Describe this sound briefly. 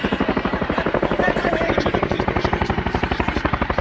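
RAF Chinook twin-rotor helicopter in flight, its tandem rotors beating in a fast, even chop.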